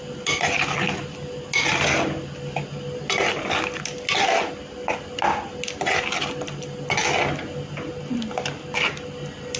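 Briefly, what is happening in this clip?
Stainless steel ladle stirring a thick coconut-paste chicken curry, scraping and knocking against the pot. A low sizzle from the curry runs under the first part, with two sharp knocks.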